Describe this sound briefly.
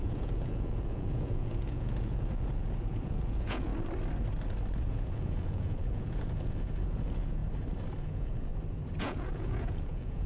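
Toyota Camry driving on a snow-covered road, heard from inside the cabin: a loud, steady low rumble of tyres and road noise.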